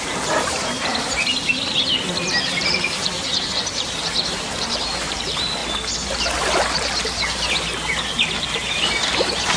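Lake water washing over a pebble shore, with many short, high bird calls over it.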